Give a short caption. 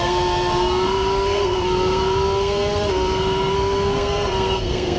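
Kawasaki ZX-10R 1000 cc inline-four motorcycle engine in a single-seat race prototype, driven hard: the revs climb and drop sharply over and over as it shifts gear, with steady wind and road noise heard from on board.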